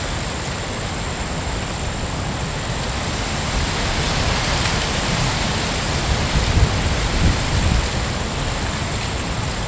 青青草原, Koto island - Prairie sea
Prairie sea, Sound of the waves, Environmental sounds
Zoom H2n MS +XY
Taitung County, Taiwan, 29 October